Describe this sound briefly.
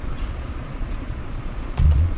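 Typing on a computer keyboard: irregular keystrokes with short pauses between them, each a sharp click over a dull thump.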